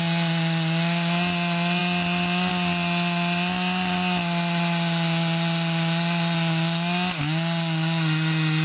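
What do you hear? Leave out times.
Petrol Stihl chainsaw cutting through a log at full throttle, its engine note holding steady under load.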